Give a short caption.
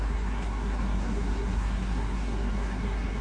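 Diesel engine of a mobile boat hoist (travel lift) running steadily as it drives with a catamaran slung beneath it, a continuous low drone.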